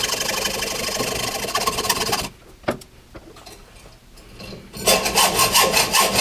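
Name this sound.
hacksaw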